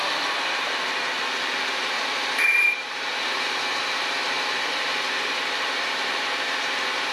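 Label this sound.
milling machine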